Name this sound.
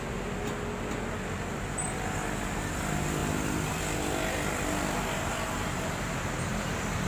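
bus engine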